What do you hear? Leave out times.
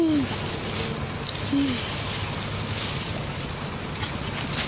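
Forest ambience: an insect's steady high-pitched trill of rapid pulses.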